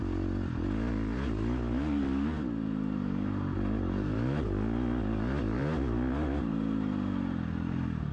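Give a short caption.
Motorcycle engines revving up and down without a break, their pitch rising and falling over and over, with more than one engine sounding at once at times.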